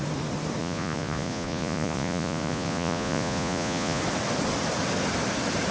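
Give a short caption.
Sogi Falls, a broad river waterfall, rushing steadily.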